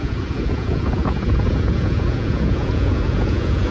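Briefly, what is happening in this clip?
Steady wind noise on the microphone mixed with the road noise of a vehicle travelling along the highway.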